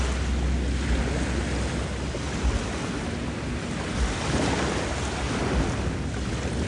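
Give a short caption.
Ocean surf: waves breaking and washing back.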